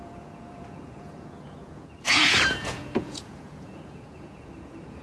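A person's sudden, sharp breathy exhalation, about half a second long, a little over one and a half seconds in, followed by a faint click; the rest is quiet room tone.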